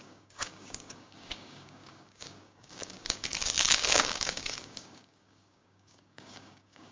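Wrapper of a Panini Hoops basketball card pack being torn open and crinkled, a noisy rip lasting about two seconds around the middle, after a few light ticks of cards being handled.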